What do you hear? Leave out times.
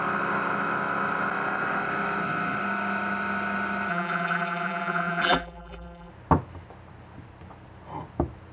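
Hobby CNC mill's spindle motor running at just above 4000 RPM while a 5.5 mm end mill cuts aluminium: a steady many-toned whine with cutting noise, its pitch shifting in small steps a few times.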